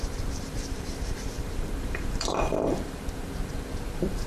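Soft handling sounds of nitrile-gloved hands oiling and fitting rubber O-rings on an aluminium water pump housing, with one brief louder rub about halfway through. A faint steady hum runs underneath.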